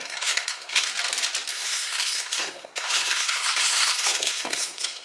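Parchment paper crinkling as gloved hands press and fold it into a baking dish, in two long bouts with a short break about halfway.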